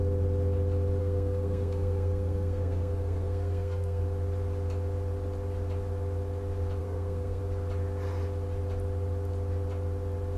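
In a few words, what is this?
clock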